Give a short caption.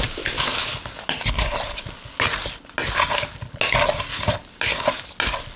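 Wooden spatula stirring and tossing chunks of roasted vegetables and pesto in a metal wok, with irregular scrapes and knocks against the pan.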